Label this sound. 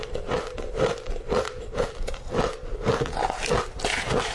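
ice chewing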